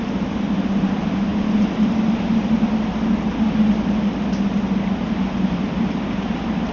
Utena, Lithuania, wind in cell tower
strong wind playing in cell tower